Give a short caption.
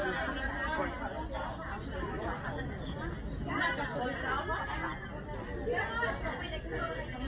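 People talking: steady, indistinct conversational chatter with several voices.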